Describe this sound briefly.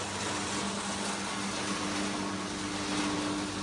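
Jinhengli PC 5065 plastic crusher running with a steady motor hum.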